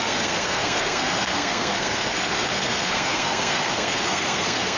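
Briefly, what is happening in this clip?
Heavy rain falling steadily on dense foliage, a dirt yard and roof tiles: an even, unbroken hiss of drops.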